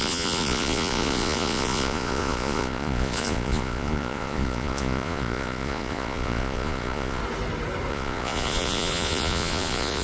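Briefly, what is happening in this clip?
Valve-grinding machine running steadily as a motorcycle engine valve is ground against its spinning abrasive wheel.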